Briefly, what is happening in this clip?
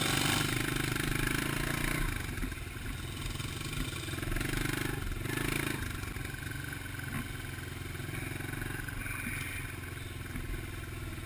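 Dirt bike engine running steadily while riding a rough forest trail.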